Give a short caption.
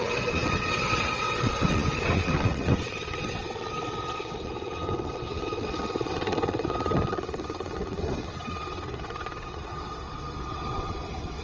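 Aérospatiale SA341G Gazelle helicopter lifting off and flying away: its Turbomeca Astazou turboshaft whines steadily under the rotor and fenestron tail-rotor noise.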